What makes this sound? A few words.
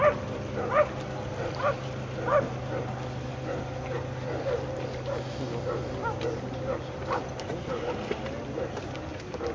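animal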